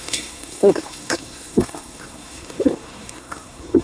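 A man gulping down a shot of soju close to his clothing microphone: a few short swallowing sounds about a second apart.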